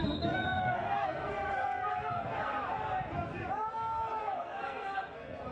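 Several voices shouting at a football match, with a few long drawn-out calls.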